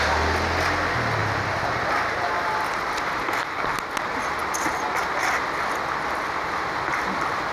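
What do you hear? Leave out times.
Busy roadside market ambience.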